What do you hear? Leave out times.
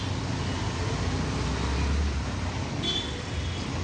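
Street traffic during a two-wheeler ride: a steady low rumble of engines and wind, with several short horn toots.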